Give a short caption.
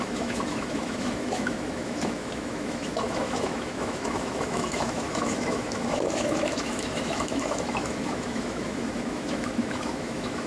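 Blended cucumber juice trickling through a strainer into a glass pitcher.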